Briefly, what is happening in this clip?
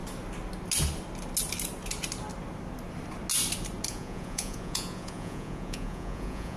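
Irregular clicks, scrapes and small metallic clinks of hand work on coaxial cable: a utility knife cutting and scraping the LMR300 cable's jacket, and small N-connector metal parts being handled against the cable end.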